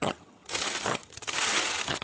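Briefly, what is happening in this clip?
Multi-shot consumer firework cake firing a volley.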